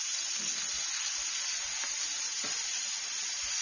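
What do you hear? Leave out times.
Food frying in a cast-iron skillet.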